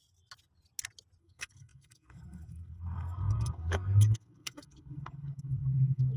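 Scattered metallic clicks and clinks of a ring spanner working bolts and nuts on an engine, with a low rumble underneath from about two seconds in.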